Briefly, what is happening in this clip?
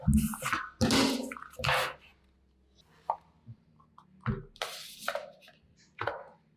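Small metal magnetic balls being handled.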